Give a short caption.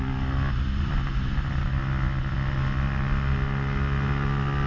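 Stock Bajaj Pulsar 200 single-cylinder four-stroke engine with an aftermarket exhaust, run hard at racing speed.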